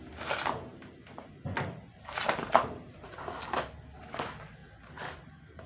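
Plastic trays being handled and set down on a wooden workbench: a string of short, irregular knocks and scrapes, the loudest about two and a half seconds in.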